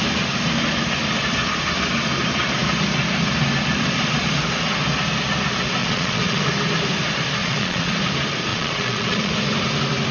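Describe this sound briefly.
N gauge model trains running on the layout.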